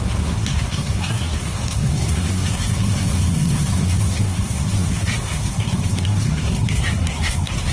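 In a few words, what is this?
cat eating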